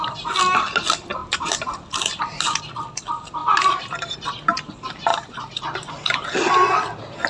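A person chewing a mouthful of noodles close to the microphone: a run of short, irregular mouth clicks and smacks.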